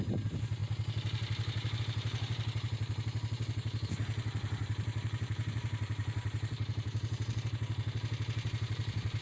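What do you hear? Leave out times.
An engine idling steadily: a low, even, rapid chugging that does not change.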